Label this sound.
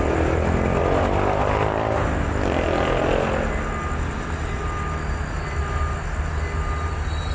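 locomotive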